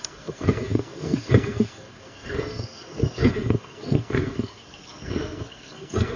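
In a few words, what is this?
lion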